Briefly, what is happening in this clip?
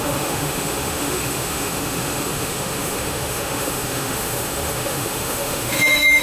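Cable-production machinery running in a factory hall, a steady mechanical noise.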